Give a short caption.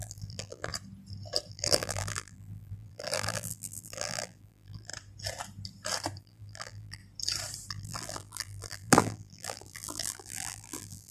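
Close-miked crunching and chewing of Pringles potato crisps: many short sharp crackles.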